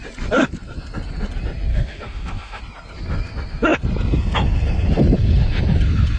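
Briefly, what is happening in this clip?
Wind rumbling over the microphone in gusts as a bicycle rides along a rough gravel track, with a few sharp knocks as the bike jolts over bumps.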